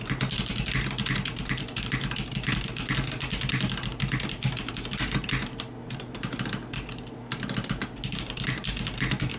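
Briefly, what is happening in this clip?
Fast, continuous typing on a Rama M65-A aluminium-cased mechanical keyboard with 62 g vintage Cherry MX Black linear switches and doubleshot ABS keycaps: a dense, irregular run of keystrokes.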